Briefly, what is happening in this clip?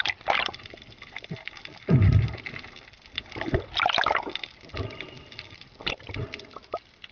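Underwater sound picked up through a camera housing.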